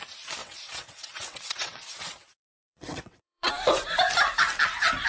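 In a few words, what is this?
laughter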